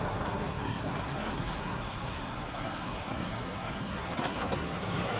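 Lexus GX460 SUV's V8 engine running at low speed as it pulls in off the street, a steady even rush with a few light clicks near the end.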